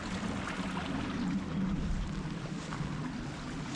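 Wind buffeting the microphone in a steady low rumble, with a small moorland stream running underneath.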